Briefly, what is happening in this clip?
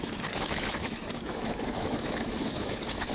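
Mountain bike being ridden along a trail.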